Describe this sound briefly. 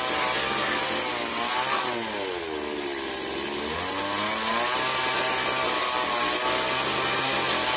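Small chainsaw running while cutting into a wooden board. Its pitch sags and recovers as it takes the load.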